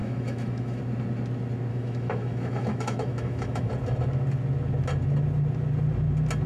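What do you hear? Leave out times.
Microwave oven running with a steady hum while golf balls heat inside.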